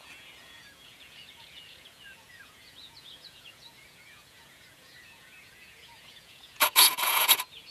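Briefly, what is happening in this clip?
Many faint bird chirps and calls overlapping in a steady chorus of high-pitched notes.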